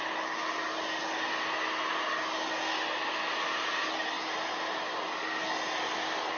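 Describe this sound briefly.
Hair dryer switching on and running loud and steady, a rush of air with a steady motor hum, blowing wet acrylic pour paint out across a canvas.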